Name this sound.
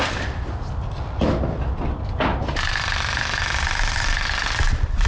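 airsoft rifle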